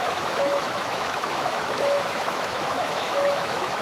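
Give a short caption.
A rocky stream flowing in small cascades: a steady rush of water.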